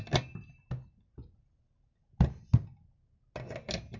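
Metal clanks and knocks of a homemade clutch key on a long bar working a chainsaw's clutch loose, a few with a short metallic ring. A cluster of knocks at the start, two strong ones about halfway, and another cluster near the end.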